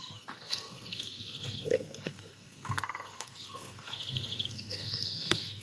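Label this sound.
animal call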